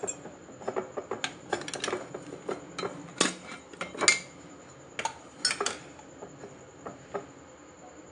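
Glass jar with a plastic strainer lid being handled on a stone countertop: scattered clinks and knocks as the lid is worked off and the jar is moved.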